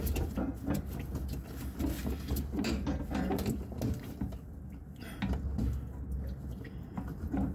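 Plastic fuel pump module of a Chrysler PT Cruiser being twisted and pushed into the fuel tank opening by gloved hands: a string of irregular clicks, knocks and scrapes of plastic against the tank.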